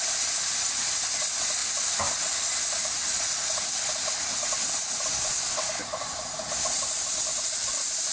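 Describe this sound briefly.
A 15-inch-gauge diesel locomotive's engine running with a steady hum.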